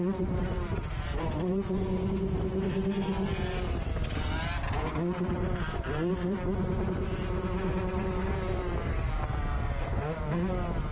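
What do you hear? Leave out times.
Dirt bike engine revving.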